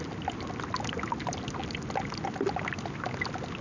WATRMisc glacier melting and trickling through some rocks TK SASSMKH8020
Ice melting and trickling through some rocks at the edge of a glacier. At the end there is some rockfall happening in the distance.
Microphones: Sennheiser MKH 8020 in SASS
Recorder: Zaxcom Maxx